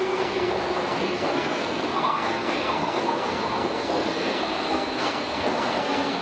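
Tobu 70000 series subway train pulling into an underground platform and braking: a steady loud rumble of wheels on rail, with a whine that sinks slowly in pitch as the train slows.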